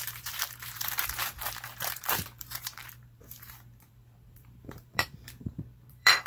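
Plastic candy wrapper crinkling as it is pulled open from around a coconut candy, for about three seconds, then a few faint rustles and two sharp clicks near the end.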